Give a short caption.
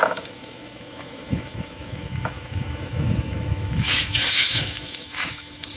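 Broccoli florets sizzling in hot oil in a carbon-steel wok.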